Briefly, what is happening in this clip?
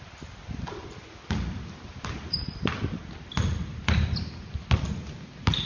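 Basketball dribbled and bouncing on a hardwood gym floor.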